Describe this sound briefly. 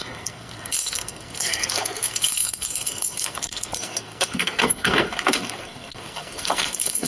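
Keys jangling, with irregular clicks and rustling handling noise and no engine running. The car's battery is dead.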